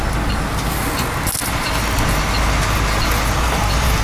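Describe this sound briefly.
The MaxxForce DT inline-six diesel of a 2009 International 3300 IC CE300 school bus running under way: a steady low rumble with road noise, heard from inside the bus.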